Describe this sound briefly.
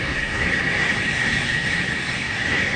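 Bicycle rolling along a paved path at about 22 km/h, heard from a camera on the bike.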